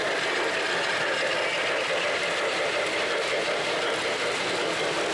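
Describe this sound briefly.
O-gauge model trains running on three-rail track: a steady, even rattle of metal wheels and motors as two trains pass on neighbouring tracks.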